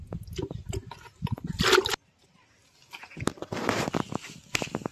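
Potatoes being rubbed clean by hand in a plastic bucket of water: splashing and knocks, loudest in a splash about two seconds in. After a short break, scattered clicks and a rustling noise follow.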